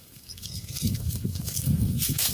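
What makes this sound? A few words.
soil scraping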